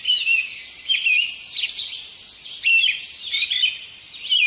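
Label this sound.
bird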